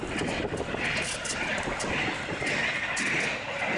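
Loud, steady rush of wind and road noise from a vehicle moving at speed, with wind buffeting the microphone; a hissing component grows stronger about a second in.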